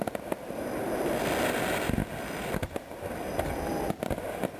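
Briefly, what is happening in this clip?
Aerial fireworks display: shells bursting in a rapid, near-continuous string of bangs and crackles.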